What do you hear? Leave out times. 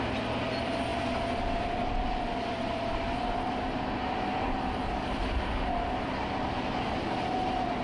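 Caterpillar D11R CD Carrydozer's V8 diesel engine working under load as the dozer pushes a full blade of soil, a steady high whine held over the engine's drone.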